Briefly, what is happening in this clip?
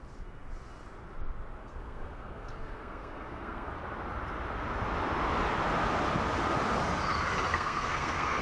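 Amtrak passenger train passing at speed.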